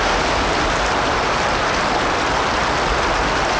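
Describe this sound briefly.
Steady rush of white water pouring over a rock ledge into a plunge pool, a continuous even hiss of turbulent stream water.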